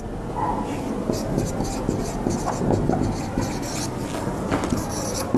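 Writing on a board: a run of irregular short scratching and tapping strokes.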